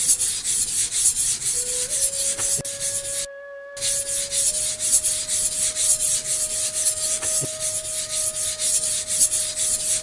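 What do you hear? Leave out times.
Steel knife blade scraped back and forth on a wet #1000-grit Japanese water stone.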